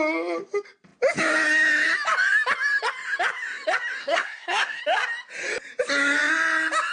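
A person laughing hard in a rapid run of short bursts, about two a second, breaking into a longer held cry near the end.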